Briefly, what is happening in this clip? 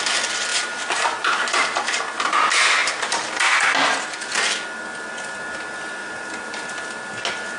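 Food being plated by hand on a kitchen counter: clicks, knocks and plastic crackles as a burrata tub and a raspberry punnet are handled and items are set on a ceramic plate.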